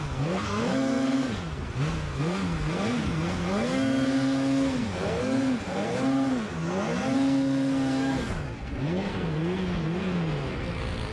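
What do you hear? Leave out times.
Polaris Khaos Slash 9R snowmobile's two-stroke twin engine revving up and down over and over as it is ridden.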